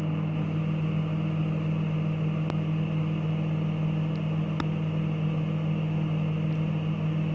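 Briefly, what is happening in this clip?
Microwave oven running at full power with a loud, steady low hum while it heats glass to a glow.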